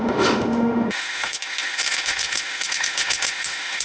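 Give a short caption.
Knife chopping fruit on a wooden cutting board: a run of sharp, irregular taps and knocks of the blade against the board.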